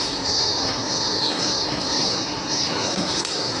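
Steady background hiss with a high-pitched buzz that swells and fades in patches, and two sharp clicks a little over three seconds in.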